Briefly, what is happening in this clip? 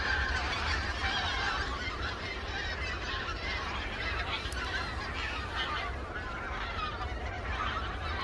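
A large flock of wild geese honking in flight overhead: many overlapping calls forming a continuous clamour.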